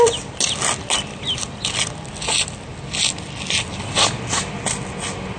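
Sneaker footsteps scuffing on a gritty asphalt driveway, irregular steps and scrapes. A short pitched call sounds once about a third of half a second in.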